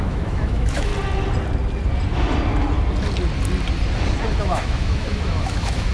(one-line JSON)
{"title": "São Paulo, Portugal - Rio Tejo waterfront, Lisboa", "date": "2008-04-15 11:17:00", "description": "Rio Tejo waterfront, Lisboa. [I used an MD recorder with binaural microphones Soundman OKM II AVPOP A3]", "latitude": "38.71", "longitude": "-9.15", "altitude": "5", "timezone": "Europe/Lisbon"}